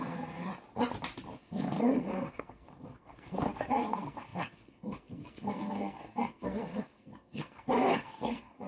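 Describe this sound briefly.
Two dogs growling at each other in a string of short rough bouts as they wrestle.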